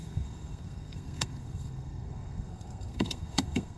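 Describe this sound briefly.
A car engine idling, heard from inside a car's cabin.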